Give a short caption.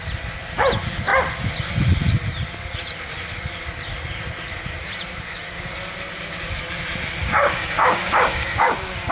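A Jack Russell terrier barking in short, sharp barks again and again in irregular bursts, excited by a quadcopter flying overhead.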